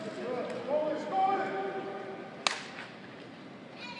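People talking in the background, with one sharp smack about two and a half seconds in.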